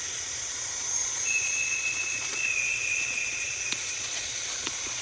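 Tropical jungle ambience: steady high-pitched insect trilling, with a thin, held whistling note from about one and a half to three and a half seconds in and a few faint ticks.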